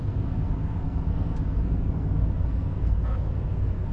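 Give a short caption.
Volvo FH 500 truck's six-cylinder diesel running under way, a steady low drone heard from inside the cab, with scattered light clicks and rattles.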